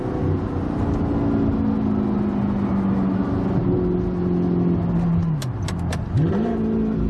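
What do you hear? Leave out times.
Audi R8 V8 with an Armytrix valved exhaust, heard from inside the cabin while driving, making a smooth 'F1 hum' exhaust tone.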